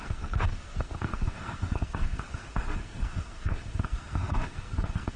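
Hiker's footsteps descending a dusty, rocky trail: an irregular run of low thuds, with occasional sharper crunches and scuffs of boots on dirt and stone.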